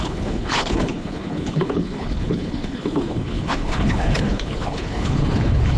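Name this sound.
wind and water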